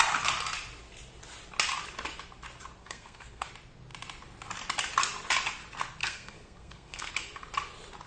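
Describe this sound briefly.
Hands handling a plastic transformer toy car: irregular bursts of clicking and rattling plastic with some rubbing, coming in clusters and pausing in between.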